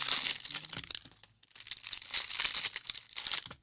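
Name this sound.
cellophane wrapper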